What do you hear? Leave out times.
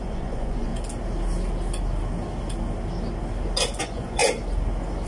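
Fresh leafy vegetable stems snapped apart by hand: a few faint crackles.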